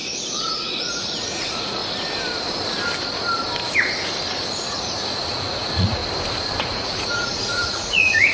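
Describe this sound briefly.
Forest ambience: birds calling in short, scattered chirps and whistles over a steady, high insect drone.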